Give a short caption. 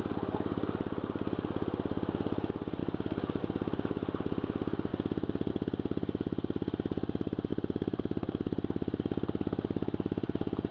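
The engine of a ridable 1/8-scale diesel-style locomotive running steadily while the train travels along the track.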